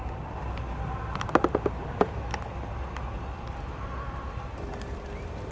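Scattered raindrops tapping on a car's windshield and body, heard from inside, with a quick run of several taps about one and a half seconds in and single taps after, over a steady low background hum.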